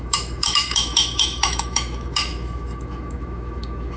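Metal spoon clinking against glass, about ten quick taps in the first two and a half seconds as leftover marinade is spooned out of a glass bowl into a glass baking dish.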